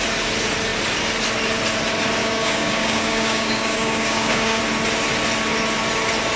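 Industrial cardboard baling line running: the horizontal hydraulic baler and its belt feed conveyor give a steady machine hiss with a constant hum of several tones.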